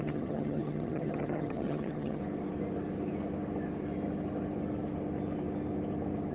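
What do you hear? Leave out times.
Aquarium pump humming steadily with a constant low drone.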